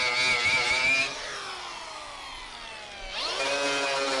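Milwaukee cordless angle grinder with a wire cup brush running against a metal roof seam, scrubbing off old tar and caulking. About a second in the motor is let off and winds down with a falling whine, then spins back up with a rising whine a little past three seconds in and runs on.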